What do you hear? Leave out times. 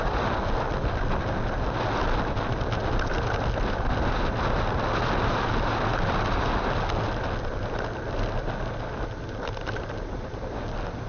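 Steady rumble and wind noise of a bicycle ride picked up by a camera mounted on the bike, with a few brief knocks from bumps in the road.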